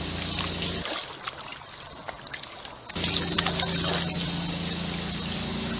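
Kayak paddling on calm water: small splashes and drips from the paddle blades over a steady low hum, which drops out for about two seconds partway through.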